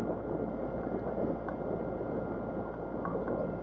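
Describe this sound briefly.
Steady noise of a small yacht under way: a mixed wash of water and wind, with a few faint scattered ticks.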